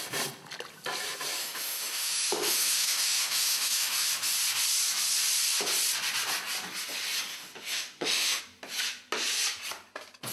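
Scratchy rubbing strokes on wood. Short uneven strokes give way to a long unbroken rub of several seconds, then short strokes again.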